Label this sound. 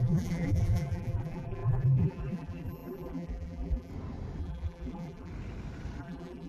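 tram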